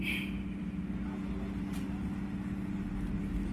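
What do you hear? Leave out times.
Inside a Broad Street Line subway car: the steady hum of the car's equipment while it stands at the platform.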